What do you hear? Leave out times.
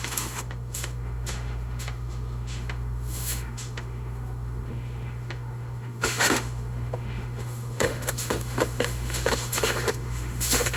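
Wire whisk stirring dry cocoa powder and sugar in a plastic bowl, scratching and clicking against the bowl over a steady low hum.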